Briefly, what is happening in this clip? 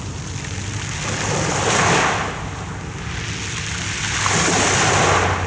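Small sea waves breaking and washing over a pebble beach.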